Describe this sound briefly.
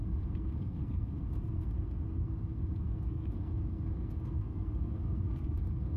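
Loud, steady rumble inside the cabin of an Airbus A220 rolling down the runway after landing with its ground spoilers raised. The sound is wheel, airflow and engine noise blended together.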